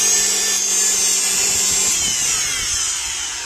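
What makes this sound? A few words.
mixer grinder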